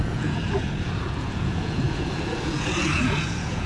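Wind rushing over the microphone and tyre noise as a bicycle rolls along a concrete road, a steady low rumble and hiss that swells into a louder, brighter rush about three seconds in.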